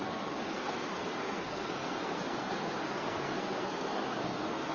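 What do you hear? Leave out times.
Heavy rain falling steadily, an even hiss of rain.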